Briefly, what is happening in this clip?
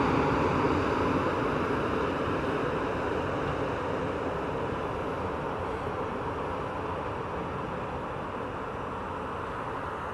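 EP09 electric locomotive passing at close range.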